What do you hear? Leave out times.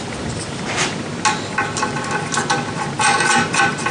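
Scattered light metallic clicks and clinks as a perforated steel strap clamp and its hex-head nut are handled and fitted over a log on an aluminium sled plate.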